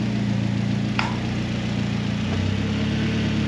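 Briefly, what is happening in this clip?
Off-road race car's engine running on a chassis dyno. Its exhaust goes through a silencer that is wider along its whole length.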